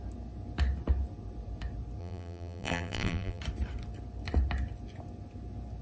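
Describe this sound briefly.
Kitchen knife clicking and knocking against a glass plate and the metal Spam can while a block of Spam is sliced, a dozen or so sharp clinks.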